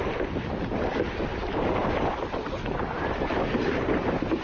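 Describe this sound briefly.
Wind buffeting the microphone over water splashing and slapping against a plastic sit-on-top kayak as it is paddled through choppy ocean chop, the sound surging unevenly.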